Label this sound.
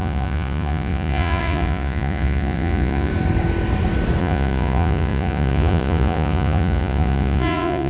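electric train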